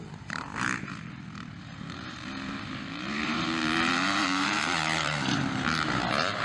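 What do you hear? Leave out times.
Several motocross bikes racing by on a dirt track, their engines revving up and down through the gears.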